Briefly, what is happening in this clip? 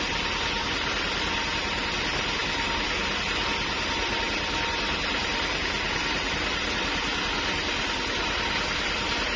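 Band sawmill running steadily with no cut under way: a constant machine drone with a hiss.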